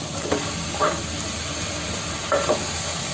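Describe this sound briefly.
Wooden spatula stirring singri pods frying in oil in a metal pot: a steady sizzle with a few short scrapes and knocks of the spatula against the pot.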